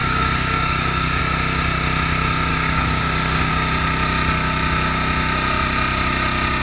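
Walk-behind snowblower's engine running steadily under load while clearing deep snow and throwing it out of the chute, an even drone with a steady high whine.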